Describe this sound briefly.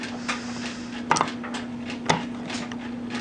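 Steady electrical hum from a Tesla hairpin circuit's high-voltage supply.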